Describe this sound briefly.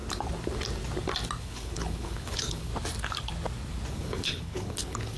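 A person chewing and biting food close to the microphone: irregular mouth clicks and smacks over a steady low hum.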